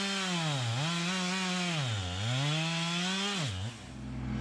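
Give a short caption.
A two-stroke chainsaw bucking logs: it runs at full throttle through the cuts and drops back to idle between them.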